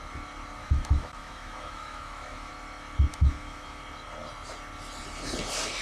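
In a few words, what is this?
background noise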